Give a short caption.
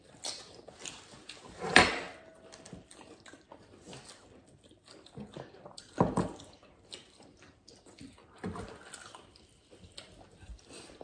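People chewing and biting into crispy breaded fried chicken and grilled ribs: scattered crunches and small clicks.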